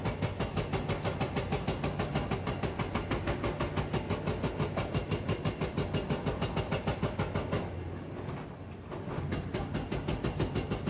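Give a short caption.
Kobelco excavator's hydraulic rock breaker hammering rock.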